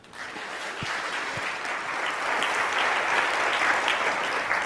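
Audience applauding, swelling over the first two seconds and tailing off near the end.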